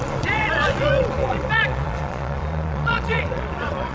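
Short, high-pitched shouts and calls from people on and around a football pitch during play, several in quick succession, over a low steady hum.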